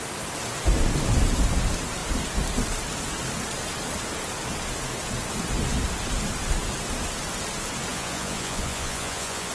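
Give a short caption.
Steady heavy rain hissing.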